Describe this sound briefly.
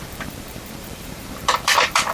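Nerf Demolisher 2-in-1 blaster being handled, making scattered short plastic clicks and knocks.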